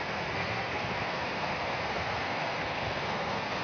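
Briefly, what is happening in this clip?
Flash floodwater from a burst dam rushing over the ground in heavy rain, a steady, even rushing noise.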